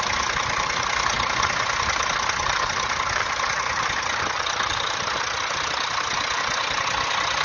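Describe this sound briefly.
Renault Kerax 380 DXI truck's six-cylinder diesel engine idling steadily, heard close up at several spots around the truck, including at the engine bay with its belt-driven fan and alternator turning.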